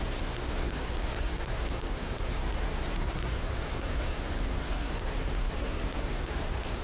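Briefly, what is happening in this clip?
Steady static-like hiss with a low rumble underneath and a faint steady high tone, broken by scattered single sharp clicks. This is the background noise of the recording while nothing else happens.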